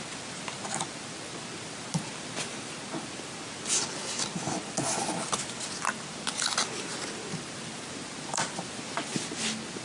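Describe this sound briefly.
Paper cut-outs being handled and slid about on a paper prototype: scattered faint rustles and light taps.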